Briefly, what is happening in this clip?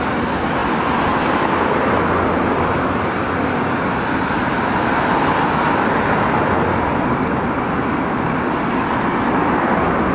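City road traffic noise.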